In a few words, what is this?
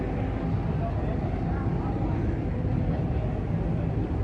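car door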